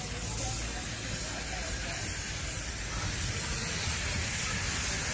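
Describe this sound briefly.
Compressed-air paint spray gun hissing steadily as it sprays paint onto a truck's cargo body, with a low rumble underneath.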